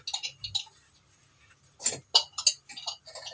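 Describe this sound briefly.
Scattered light clicks and taps of kitchen handling around a pan on a gas stove.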